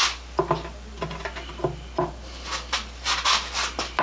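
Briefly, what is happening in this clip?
Cloth rag wiping down a freshly painted cast-iron bench vise.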